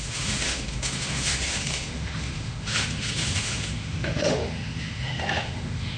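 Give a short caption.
Thin plastic freezer-pop bag crinkling faintly in a few short bursts as it is handled and fitted onto a plastic funnel.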